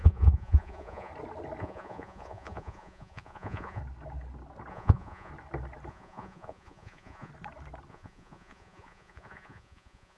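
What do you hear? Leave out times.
Kayak being paddled: the double-bladed paddle dipping and splashing in the water in an uneven rhythm, with a few sharp knocks and several loud low thumps.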